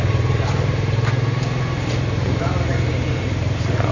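A small engine running steadily at idle, a low even rumble, with faint voices in the background.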